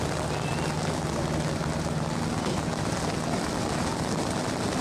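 An aircraft flying over, its engines giving a steady low sound under a wash of noise.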